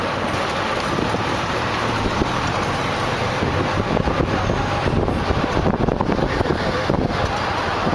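Steady outdoor street noise: a constant rumble like road traffic, with wind buffeting the microphone.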